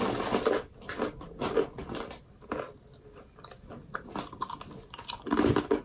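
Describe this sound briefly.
A person biting into a crunchy snack.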